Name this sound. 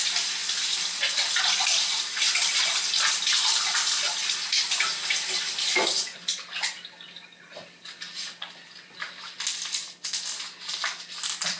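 water tap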